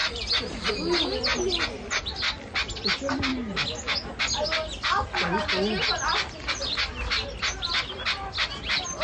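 Many birds chirping rapidly and continuously, with a few lower calls mixed in.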